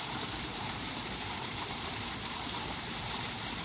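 Small waterfall pouring down a rock face into a shallow pool: a steady, loud rush of falling water.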